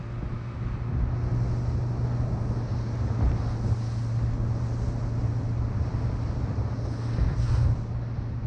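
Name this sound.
boat engine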